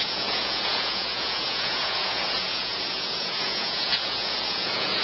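Steady, even hiss with a faint click about four seconds in.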